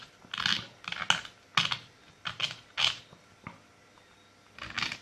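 Light, irregular clicks and taps as a bundle of NiCd cells from a cordless drill battery pack is handled, with fingers and cell ends knocking against each other. There is a short quiet stretch about four seconds in.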